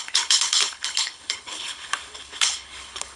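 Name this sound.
handling items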